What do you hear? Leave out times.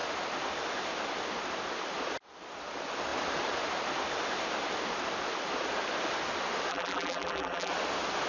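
Kermankoski river rapids, water rushing and foaming over the rocks in a steady roar.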